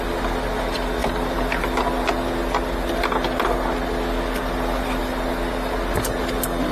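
Sharp clicks and snaps of plastic dashboard trim being pried loose with a screwdriver, bunched in a quick series over a couple of seconds, with a few more later. A steady low hum sits underneath.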